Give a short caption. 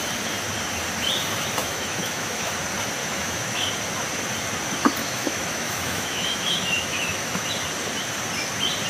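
Outdoor ambience dominated by a steady, high-pitched insect drone.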